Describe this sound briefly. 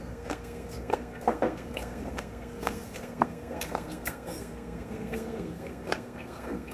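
A man chewing a mouthful of fermented skate samhap (skate with boiled pork, garlic scapes and salted hairtail innards), with many short crunches and clicks, over a faint steady hum.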